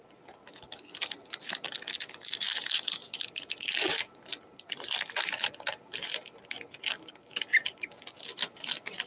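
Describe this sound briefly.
Foil trading-card pack crinkling and crackling as it is torn open, with the cards inside being handled, in short irregular bursts.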